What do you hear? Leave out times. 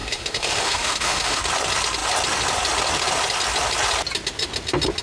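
Heavy rain drumming steadily on a car roof, a dense, even patter.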